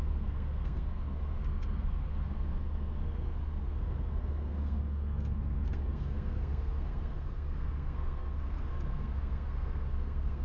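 Cabin sound of a 1995 Volvo 480 Turbo driving at a steady speed: a constant low drone from its turbocharged four-cylinder engine and the road, with tyre noise over it.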